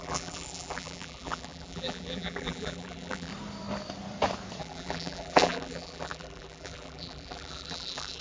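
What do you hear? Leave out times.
Irregular footsteps and clicks from someone walking with a handheld camera.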